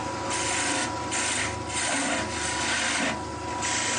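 Heel of a skew chisel pushed into a small spindle of wood turning on a slow-running lathe, in four short rasping cuts about half a second each. Each stroke pushes the wood fibres back into a little burr.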